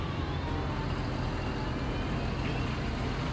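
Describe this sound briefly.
A convoy of diesel farm tractors, John Deeres among them, driving slowly past one after another, engines running steadily. A whine rises and falls a few times as they go by.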